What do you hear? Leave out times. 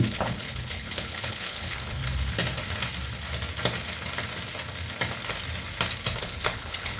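Minced meat frying in a pan on the stove: a steady sizzle dotted with small crackles.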